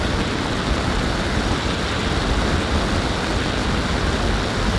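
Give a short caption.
Skywalker X-8 flying wing in steady cruise, heard from its onboard camera: a constant loud rush of airflow over the microphone mixed with the pusher propeller's drone, with no change in throttle.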